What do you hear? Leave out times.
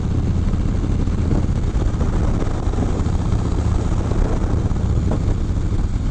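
Harley-Davidson V-twin motorcycle engine running steadily at cruising speed, with wind rushing over the microphone.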